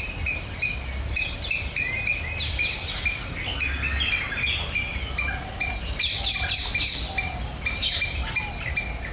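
Birds chirping. One bird repeats a short chirp two or three times a second, and a brief flurry of busier, higher calls comes about five and a half to six and a half seconds in.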